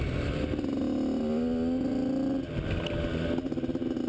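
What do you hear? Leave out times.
Yamaha YZ85's single-cylinder two-stroke engine running hard under the rider, its pitch falling and rising with throttle and gear changes, with a few brief drops in loudness as the throttle is let off.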